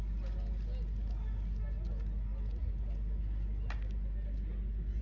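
Stadium background: faint talk of nearby spectators over a steady low rumble, with one sharp click about three and a half seconds in.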